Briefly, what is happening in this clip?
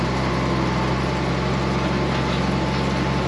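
John Deere tractor engine running steadily under load while pulling a wheel hay rake, heard from the operator's seat.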